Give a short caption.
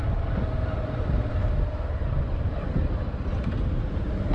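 City road traffic: a steady mix of passing car, motorbike and truck engines, with people's voices in the background.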